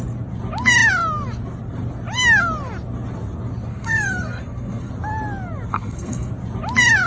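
A young kitten meowing five times in high-pitched calls that each rise and then fall. The sound cuts off suddenly near the end.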